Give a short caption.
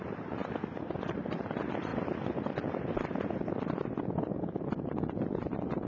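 Wind and road noise from a moving car picked up by a small camcorder's built-in microphone: a steady rushing with dense crackling clicks throughout.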